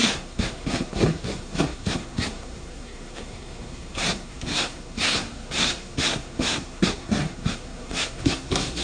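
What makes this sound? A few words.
plastic wrap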